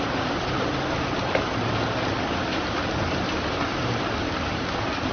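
Steady rain falling, a constant hiss with a few faint drops ticking close by.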